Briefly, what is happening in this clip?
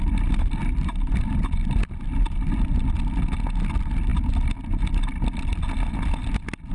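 Loud, steady wind noise buffeting the action camera's microphone as a mountain bike descends a dirt trail at speed, mixed with the rumble of the ride.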